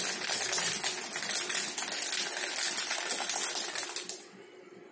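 Milkshake drink shaker being shaken hard by hand: a fast, dense rattle that stops abruptly about four and a half seconds in.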